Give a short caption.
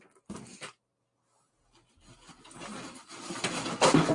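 Handling noises: a scatter of small knocks and clicks.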